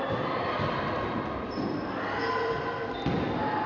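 Echoing sports-hall noise during a volleyball game: volleyballs thudding, with short high squeaks from shoes on the court floor and voices in the background.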